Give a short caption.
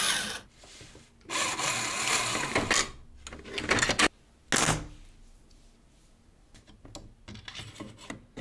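LEGO electric motor driving the gear train of a LEGO Technic wire bender, running with a steady whine and a fast, even gear ripple as the turntable bends the wire.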